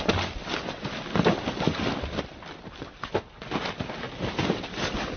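Loose paper rustling and crumpling as a person thrashes and rolls through a heap of it, a run of quick, irregular crackles.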